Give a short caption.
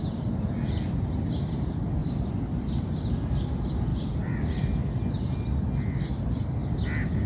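Small birds chirping over and over.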